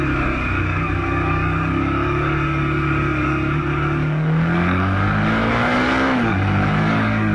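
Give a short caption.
KTM 1190 Adventure S's V-twin engine pulling the bike up a twisting mountain road. Its pitch climbs steadily under throttle and drops sharply several times as the rider shifts or rolls off for bends.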